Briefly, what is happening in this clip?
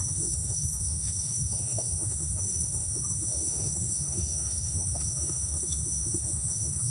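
Insects chirring in a steady high-pitched chorus with a faint pulsing, over a low steady rumble and a few light clicks.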